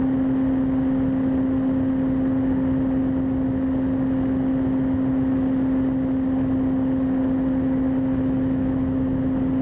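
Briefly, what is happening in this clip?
Model trainer airplane's motor and propeller, heard from a camera on the plane.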